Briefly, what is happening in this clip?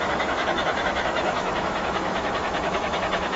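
A corgi panting rapidly and evenly with its tongue out, faint and steady.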